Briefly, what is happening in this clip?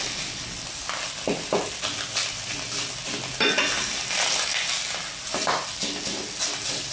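Rice sizzling as it fries in a stainless steel pot, stirred with a stainless steel spatula that scrapes and clicks against the pot, with a few sharp ringing scrapes.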